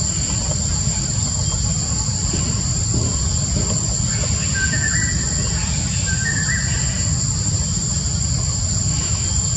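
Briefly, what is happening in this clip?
A steady, high-pitched chorus of insects, unbroken throughout, over a low steady rumble, with a few faint short chirps now and then.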